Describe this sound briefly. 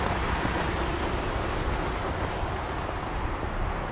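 Volkswagen Caravelle T6's 2.0 TDI four-cylinder turbodiesel running as the van drives slowly at low speed.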